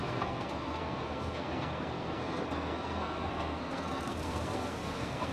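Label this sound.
forklift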